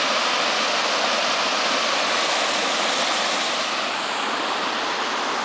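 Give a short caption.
River water rushing and splashing over a rocky riffle of rounded stones.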